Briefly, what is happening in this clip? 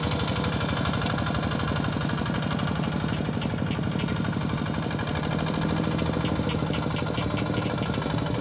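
Two-wheel hand tractor's single-cylinder diesel engine running steadily while it ploughs a wet rice paddy.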